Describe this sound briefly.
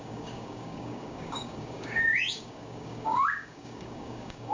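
African grey parrot giving attention-getting whistles.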